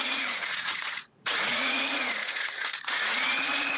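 A 900-watt Ninja Nutri-Blender Plus personal blender crushing ice into snow, run by pressing the cup down in three pulses: the motor stops briefly a little over a second in and again at about three seconds. Each pulse carries a motor tone that climbs as it spins up.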